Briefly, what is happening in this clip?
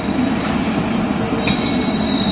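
Freight train of tank cars rolling past with a steady low rumble.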